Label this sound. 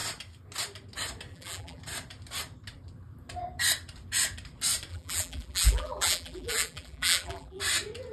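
wiping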